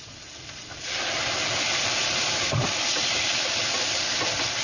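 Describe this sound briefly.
Food sizzling in a stainless steel pan while a wooden spatula stirs it, knocking and scraping against the pan in quick irregular clicks.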